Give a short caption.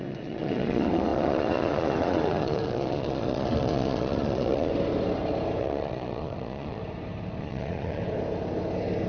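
John Deere 445 garden tractor's liquid-cooled V-twin engine running steadily under load with the mower deck engaged, cutting wet, tall grass. Its sound dips briefly a few times before picking back up.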